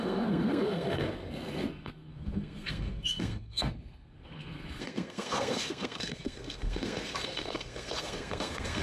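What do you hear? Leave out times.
Pontoon boat enclosure panels being fitted by hand: stiff vinyl and canvas rustling and crinkling, with many sharp clicks and knocks as the snaps are pressed shut.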